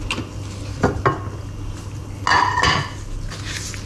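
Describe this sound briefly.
Cookware handled on a ceramic hob: scattered clinks and knocks of pot lids and a spoon against metal pots, about a dozen separate strikes, over a steady low hum.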